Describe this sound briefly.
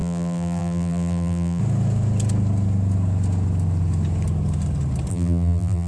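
2008 Subaru WRX's EJ255 turbocharged flat-four boxer engine pulling through the gears, its pitch climbing several times and dropping back at each gear change. The engine has a slight rod knock, hard to hear under the engine note.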